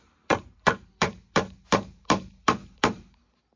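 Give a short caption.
Hammer driving nails into wooden boards.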